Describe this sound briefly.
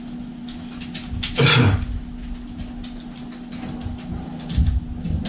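Siberian husky puppy chewing and worrying a knotted rope toy: small clicks, gnawing and rustles.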